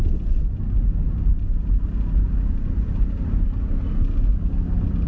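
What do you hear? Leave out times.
Motor vehicle running.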